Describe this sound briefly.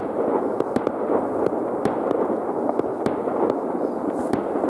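Many fireworks and firecrackers going off at once: a constant dull rumble of distant bangs with frequent sharper cracks on top.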